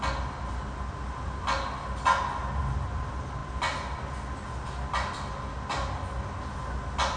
Rijeka, Spirit, Field Recording Session
world listening day
July 2010